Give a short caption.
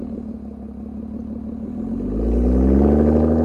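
Lotus Evora 400's supercharged 3.5-litre V6 (Toyota 2GR-FE) on a decat exhaust pipe: a pass-by with falling pitch.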